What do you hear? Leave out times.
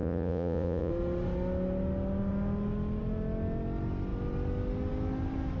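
BMW E60 M5's S85 V10 engine pulling under acceleration, heard from inside the cabin.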